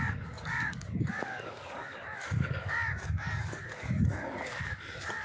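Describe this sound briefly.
Red-wattled lapwing calling.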